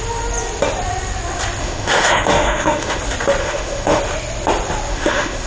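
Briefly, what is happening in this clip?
Badminton rally: rackets striking a shuttlecock back and forth, a string of sharp smacks.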